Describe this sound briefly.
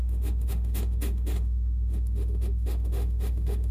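Metal pry tool scratching and clicking against the opened Samsung Galaxy Note 9's frame and components: scattered small scrapes and ticks over a steady low hum.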